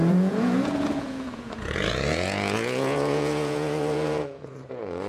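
A performance car's engine revving hard as it accelerates away, its pitch climbing and falling several times as it is pushed through the revs. The revs hold high for about a second, then cut off abruptly about four and a half seconds in before climbing again.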